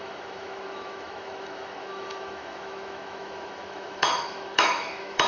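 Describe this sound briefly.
Hand hammer forging a hot bar on an anvil to draw a square taper. A few light quick taps come first.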